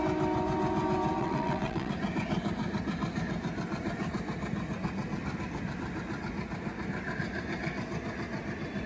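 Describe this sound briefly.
ALCO WDM3D diesel locomotive's 16-cylinder engine chugging as it moves its passenger train, with the continuous rumble and clatter of the coaches on the rails.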